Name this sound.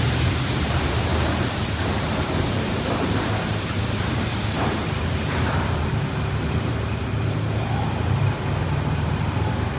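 car wash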